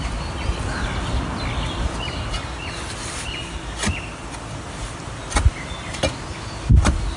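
Long-handled shovel jabbed down into hard ground at the bottom of a hole: a few sharp thuds in the second half, the last one loudest, with faint bird chirps throughout.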